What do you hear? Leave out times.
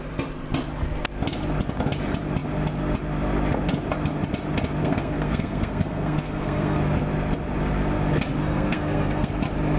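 Microwave oven running with a steady loud hum, while popcorn kernels in a puffed-up microwave popcorn bag pop inside it in scattered sharp cracks.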